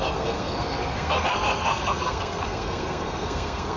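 Steady low rumble in the background, with a short laugh-like sound from a man about one and a half seconds in.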